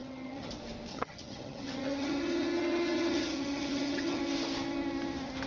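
Blizzard wind whistling through the gaps of an old house: a steady moaning whistle over a rushing hiss, which steps up higher and louder about one and a half seconds in. A single sharp click about a second in.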